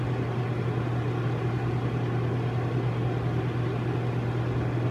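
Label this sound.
hum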